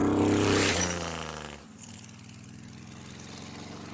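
A truck accelerates past on the road with a loud engine note that climbs in pitch. The note drops suddenly as the truck passes, then fades as it drives off into the distance.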